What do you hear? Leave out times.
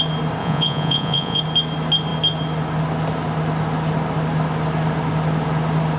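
Haas TM-1 CNC mill running under power.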